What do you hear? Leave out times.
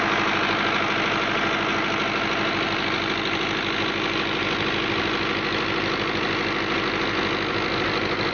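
Fiat tractor's diesel engine running steadily under a constant load, driving a tube well pump.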